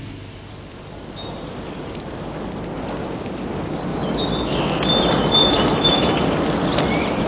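Outdoor woodland ambience: a faint, even hiss that slowly swells, with a few short high bird chirps in the middle.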